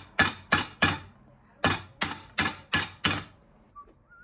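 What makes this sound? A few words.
hammer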